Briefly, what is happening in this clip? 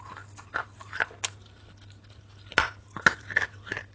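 Close-miked biting and chewing of baked clay pot pieces.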